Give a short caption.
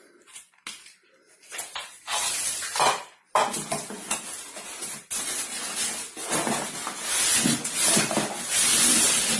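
Packaging being handled: a plastic bag crinkling and rustling as the cables inside are unpacked.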